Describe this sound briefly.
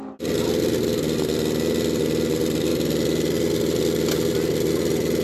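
Turbocharged Pro Street drag-racing motorcycles. First a pair running away down the strip with falling pitch.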